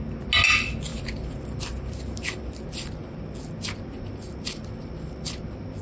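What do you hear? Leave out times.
Modelling clay being pressed into and worked around a small clear plastic mold, giving sharp plastic clicks and crackles.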